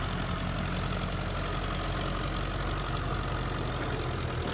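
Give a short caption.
Vintage grey Ferguson tractor's engine running steadily.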